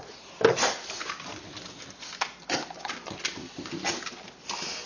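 A dog eating food offered by hand: irregular chewing clicks and snuffling, with rustling close to the microphone.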